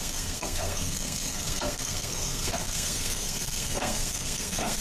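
Sliced onion, dried coconut and coriander sizzling in oil in a pan while being stirred, with the sizzle steady and short scraping stirring strokes about once a second. The mix is being roasted to a reddish brown without letting it burn.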